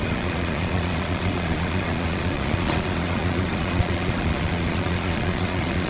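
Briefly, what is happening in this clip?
A heavy engine running steadily at idle with a low, even hum.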